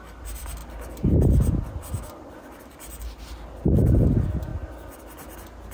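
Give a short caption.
Graphite pencil sketching on paper: light scratching strokes.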